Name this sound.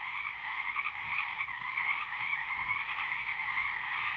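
frogs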